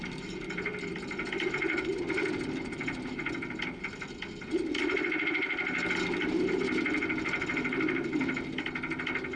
contact mic on babystay
the city, the country & me: july 8, 2011
Workum, The Netherlands, 8 July, 13:43